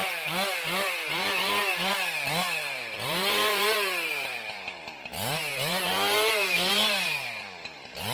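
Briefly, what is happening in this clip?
Old two-stroke chainsaw revved up and down again and again, falling back toward idle between blips.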